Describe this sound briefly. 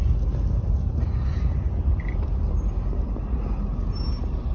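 Steady low rumble of vehicle engines and road traffic, with a large coach bus passing close alongside, heard from inside a vehicle.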